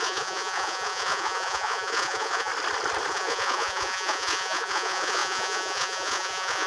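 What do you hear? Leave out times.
Loud, steady rush of muddy water flowing from a tubewell along an irrigation channel.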